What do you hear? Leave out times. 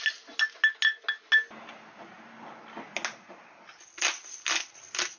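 Home cooking sounds.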